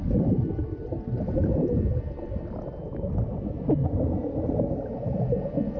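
Underwater sound of a river pool: a loud, steady, muffled low rumble and gurgle of moving water and bubbles.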